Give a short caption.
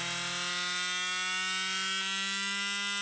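A handheld rotary tool spinning a Lego Technic model engine's plastic crankshaft and piston at very high speed.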